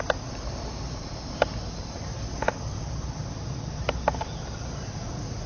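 Steady high chirring of insects in the background, with a few short sharp clicks about half a second, one and a half, two and a half and four seconds in.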